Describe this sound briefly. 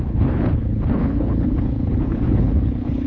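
Dirt bike engine running at a fairly steady pace while being ridden, over a low rumble.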